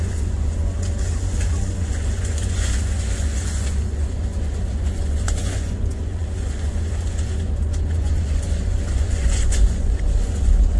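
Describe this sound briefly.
Intermittent rustling of lychee tree leaves and branches as fruit is picked by hand, over a steady low rumble.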